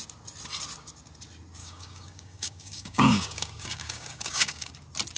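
Hands handling rigid foam test pieces: scattered light clicks, scrapes and taps over a steady low hum, with one short voice-like sound a little past halfway.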